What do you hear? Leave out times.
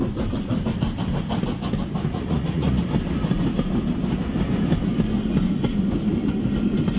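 OO gauge model trains running along the layout track: a continuous rattle of wheels over rail joints with motor hum.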